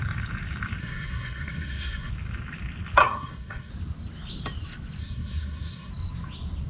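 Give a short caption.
A steady, high-pitched chorus of insects.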